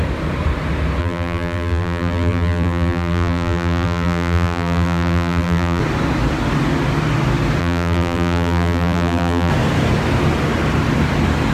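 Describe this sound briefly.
Paint booth ventilation fans running: a steady, even rush of air with a low hum underneath.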